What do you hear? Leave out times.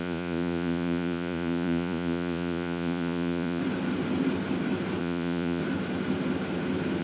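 Ford 5.4-litre three-valve V8 idling with a steady drone and hiss. The engine carries a misfire, with cylinders 1 and 7 reading weak on power balance.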